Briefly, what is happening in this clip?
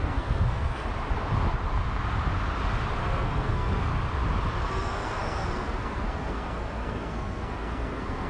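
Steady road traffic noise from passing cars, heard while riding a bicycle, with a low rumble of wind on the microphone.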